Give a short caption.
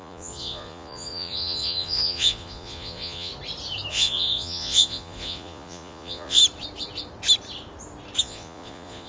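Small songbirds chirping and calling: many short, sharp high chirps and brief call notes at irregular intervals.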